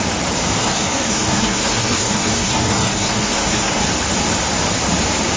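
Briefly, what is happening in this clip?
Waterfall.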